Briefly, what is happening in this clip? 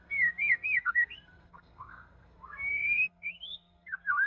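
White-rumped shama singing: a long run of short, clear whistled phrases, many built of quick rising notes, with brief pauses between phrases.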